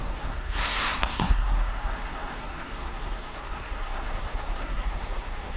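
Coloured pencil scratching softly on paper in small circular strokes, laying down light layers of colour. About half a second in there is a brief, louder rustle with a couple of light clicks.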